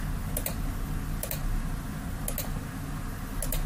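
Four faint computer mouse clicks about a second apart, each heard as two quick clicks, over near-silent room tone.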